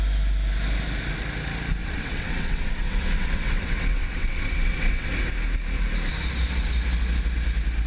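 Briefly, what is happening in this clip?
Racing kart engine running hard, close to the onboard camera. Its pitch climbs and falls several times as it speeds up along the straights and slows for the corners.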